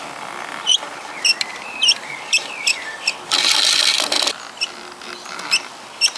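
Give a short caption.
Wooden automaton mechanism of gears and cams being run: a stream of irregular wooden clicks and ticks.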